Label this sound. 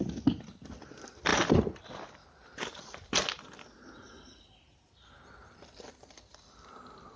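footsteps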